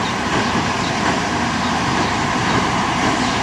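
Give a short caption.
Narrow-gauge train hauled by a TU2 diesel locomotive crossing a steel truss bridge: the diesel engine running and the wheels rumbling on the bridge, slowly growing louder.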